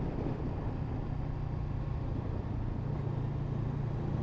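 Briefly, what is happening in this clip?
Honda CBR500R's parallel-twin engine running while the motorcycle is ridden, with wind rushing over the microphone.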